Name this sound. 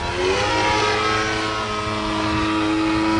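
propeller aircraft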